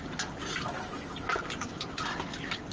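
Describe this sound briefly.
Scattered light clicks and clinks of tableware being handled during a meal.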